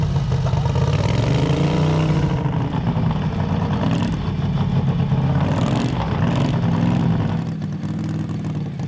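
Modified Predator 670cc V-twin engine of a racing lawn mower running hard under way, its pitch rising and falling as the throttle is opened and eased. It backs off a little about seven and a half seconds in.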